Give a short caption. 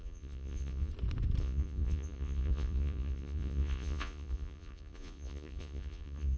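Mountain bike running fast down a rocky, rooty dirt trail: tyres crunching over stones and roots, with many sharp knocks and rattles from the bike over the bumps. A low rumble on the microphone swells and fades in several surges as the speed changes.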